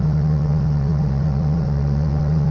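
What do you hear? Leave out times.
Cessna 150's four-cylinder Continental O-200 engine and propeller running steadily in flight, heard from inside the cockpit as an even, unchanging drone with a strong low hum.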